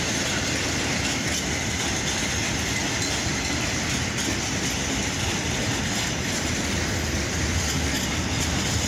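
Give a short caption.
Freight train rolling past: a long string of loaded flat wagons and open wagons making a steady, loud noise of wheels on rails.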